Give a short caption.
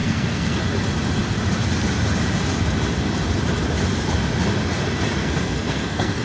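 Diesel locomotive 508's air horn sounding.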